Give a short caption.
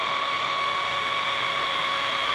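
Boeing B-52 jet engines starting and running.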